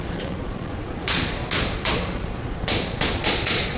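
A stick of chalk tapping against a chalkboard, about seven sharp taps in two groups over the second half, as numbers are written.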